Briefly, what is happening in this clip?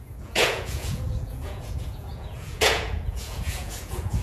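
Steel sparring swords, a rapier and a jian, clashing in a dozen or so sharp, short impacts scattered irregularly.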